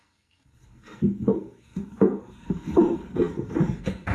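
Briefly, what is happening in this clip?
A fluffy white cat's paws landing on stairs.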